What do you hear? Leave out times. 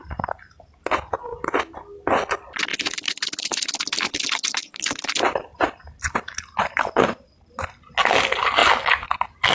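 Close-miked chewing and crunching of crisp fried fish and rice.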